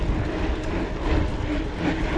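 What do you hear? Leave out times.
Wind buffeting the microphone over a heavy low rumble while a mountain bike is ridden over rough ground.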